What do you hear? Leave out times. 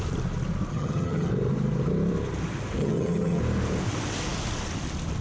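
Polaris Sportsman 850 ATV's twin-cylinder engine being revved hard while stuck in deep mud, with the tyres churning mud and water.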